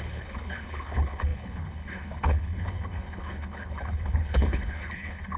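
Low steady rumble of wind and boat motion on the microphone, broken by several sharp thuds on the boat's deck as a gaffed kingfish is brought aboard; the loudest thud comes about four and a half seconds in.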